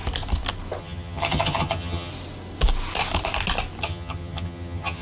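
Typing on a computer keyboard: short runs of keystrokes with pauses between them, over a low steady hum.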